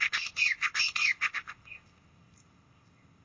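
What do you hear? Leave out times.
Grey francolin pair calling.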